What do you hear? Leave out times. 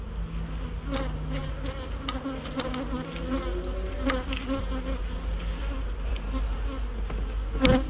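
Honeybees buzzing around an open hive, single bees flying close past the microphone so the hum rises and falls in pitch. A few sharp clicks and knocks come through.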